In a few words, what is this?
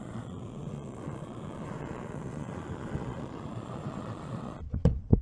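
blowtorch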